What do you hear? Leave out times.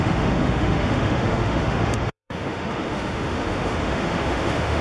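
Floodwater rushing over an overflowing low bridge.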